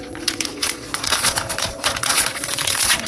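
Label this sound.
packaging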